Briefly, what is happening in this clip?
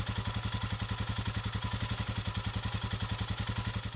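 Royal Enfield Himalayan's 411 cc single-cylinder engine idling steadily, heard at its stock exhaust as an even, rapid run of pulses.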